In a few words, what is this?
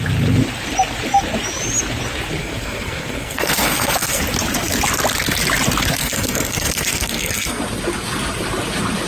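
water splashing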